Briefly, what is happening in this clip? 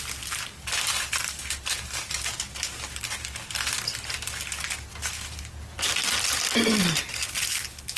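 Small plastic zip bags of diamond painting drills crinkling as they are handled and sorted, with the beads shifting inside in short irregular rustles.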